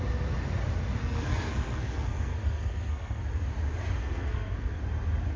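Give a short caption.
Jet airliner engine noise: a steady, broad rumble with a heavy low end.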